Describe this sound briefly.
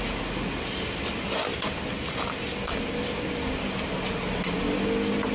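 A few sharp light clicks of multimeter probe tips tapping against the circuit board and its components, over a low steady hum.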